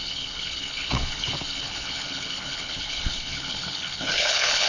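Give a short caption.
Moringa drumstick pieces frying in hot oil with mustard seeds and cumin in a steel pot: a faint sizzle under the glass lid with a few soft knocks.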